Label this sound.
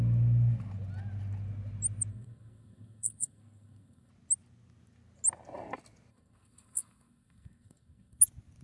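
car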